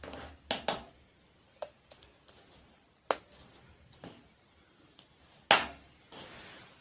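Scattered small clicks and taps from hands handling a food tin, a syringe and a treat tube on a stainless-steel exam table, with one sharper knock nearly six seconds in followed by a soft rustling hiss.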